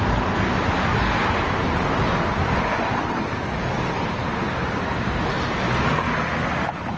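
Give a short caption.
City street traffic.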